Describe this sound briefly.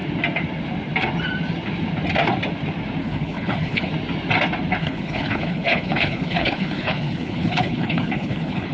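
Two JCB backhoe loaders' diesel engines running steadily under load as their backhoe buckets dig out and lever up a tree stump, with frequent sharp knocks and clanks from the buckets and arms working against the stump and earth.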